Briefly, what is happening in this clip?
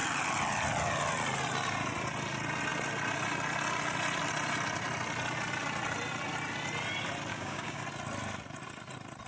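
Propeller of a rubber-powered Prairie Bird model plane buzzing as it flies.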